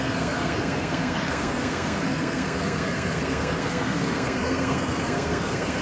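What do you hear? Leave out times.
Steady drone of running engines and machinery with a broad hiss, unchanging throughout, as from aircraft and ground equipment running on an airfield flight line.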